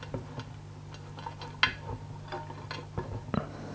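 Scattered light clicks and taps of a xaxim fern-wood piece being handled and fitted into a small glass tank, the loudest about two seconds in and another about three and a half seconds in, over a faint low steady hum.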